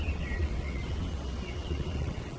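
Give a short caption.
Low, steady rumble of a passing river cruise boat's engine, with a few short bird chirps over it.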